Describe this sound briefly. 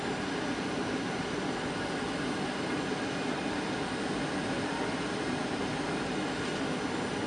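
Steady cabin noise of a Boeing 737-700 in flight: the hum and whine of its CFM56-7B turbofan engines over the rush of air along the fuselage.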